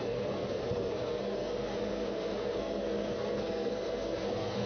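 DeWalt jobsite table saw running steadily, its blade cutting a bevel along a strip of plastic stock.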